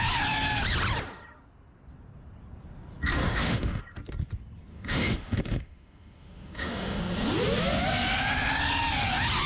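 FPV quadcopter's brushless motors whining under throttle, then cut back to near idle about a second in. Two short throttle blips follow, and the motors spool back up from about seven seconds, the whine rising in pitch as the drone speeds up.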